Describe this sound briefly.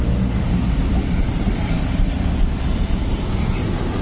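Steady outdoor background noise, an even hiss over a low rumble.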